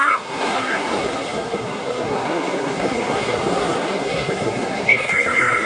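Atlantic surf breaking and washing up the sand in a steady rush. A few short high-pitched cries rise and fall over it about a second in, and a held high cry sounds near the end.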